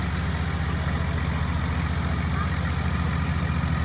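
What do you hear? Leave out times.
Off-road 4x4's engine idling steadily with a low, even hum.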